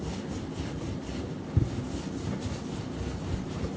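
Palms rolling a rope of buttery yeast dough back and forth on a countertop, a soft repeated rubbing. There is one soft thump a little under two seconds in.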